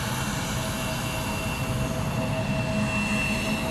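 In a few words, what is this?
jet engine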